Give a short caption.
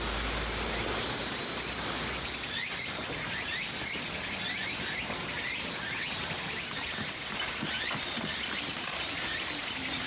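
Outdoor woodland ambience.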